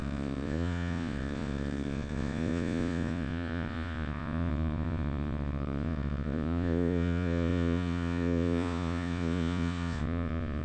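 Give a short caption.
KTM 690's single-cylinder engine running under load on a trail ride, its revs wavering up and down as the throttle opens and closes.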